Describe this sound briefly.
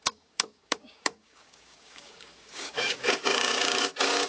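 Hammer blows in quick runs of several strikes, with short pauses between the runs.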